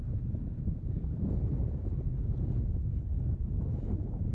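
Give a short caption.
Wind buffeting the microphone of a skier's action camera during a downhill run: a loud, low, uneven rush. Skis scrape over the tracked snow beneath it.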